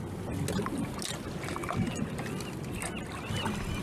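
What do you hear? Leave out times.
Water sloshing and gurgling around a fishing kayak on a windy, choppy sea, with scattered small knocks.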